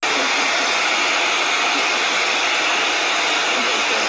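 Prife iTeraCare THz Health Blower wand running, its fan giving a steady blowing hiss.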